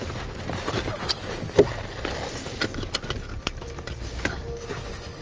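Plastic connector and braided wiring of a trailer brake controller adapter cable being handled and pushed into a vehicle wiring plug: light rustling with scattered small clicks and knocks, the sharpest about one and a half seconds in.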